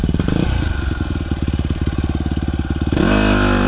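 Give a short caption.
Dirt bike engine under the rider.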